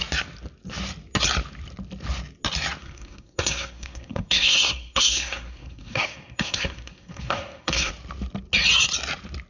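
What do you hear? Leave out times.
Metal spoon tossing sliced bitter gourd and onion in a bowl.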